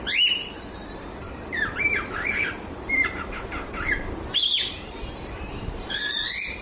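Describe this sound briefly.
Pet cockatiels chirping and calling.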